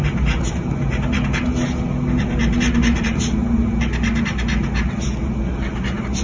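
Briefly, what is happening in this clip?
Green wax crayon scratching over paper in a quick run of short zigzag strokes.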